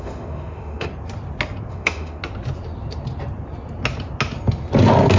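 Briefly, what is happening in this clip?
Hand work in a garage: scattered knocks, clicks and clunks of tools and hardware being handled, with a few louder bunches of clattering.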